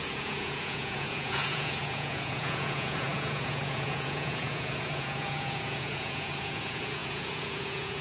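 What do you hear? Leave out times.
Plastic recycling and pelletizing line running.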